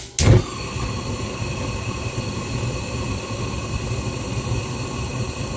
Sound effects > Objects / House appliances
A gas stove igniting.